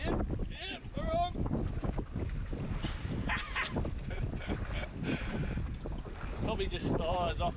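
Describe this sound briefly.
Wind buffeting the microphone over water sloshing around a small boat at sea, a steady rough rumble throughout.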